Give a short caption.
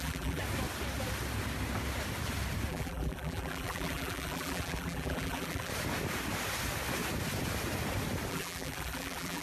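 Wind buffeting the microphone in gusts over water rushing and splashing past a moving motorboat.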